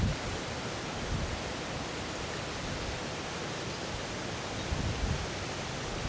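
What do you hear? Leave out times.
Steady outdoor hiss, with a few brief low rumbles of wind or handling on the microphone.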